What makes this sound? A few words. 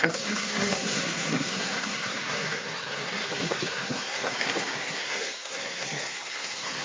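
running water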